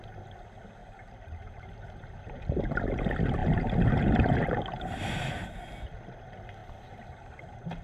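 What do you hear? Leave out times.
Scuba diver breathing through a regulator underwater.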